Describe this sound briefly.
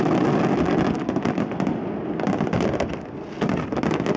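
Aerial fireworks display: shells bursting in rapid succession, a run of sharp bangs with crackle between them.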